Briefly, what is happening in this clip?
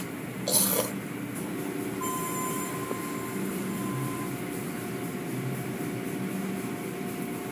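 Automatic tunnel car wash heard from inside the car's cabin. The wash machinery makes a steady mechanical hum and rumble, while cloth curtain strips and water spray wash over the car.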